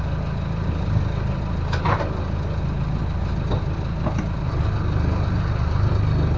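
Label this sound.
boat engine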